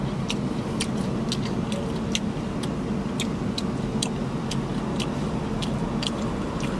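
Close-up chewing of a crispy fried chicken wing: sharp crunches about two or three times a second, over a steady low rumble inside the car.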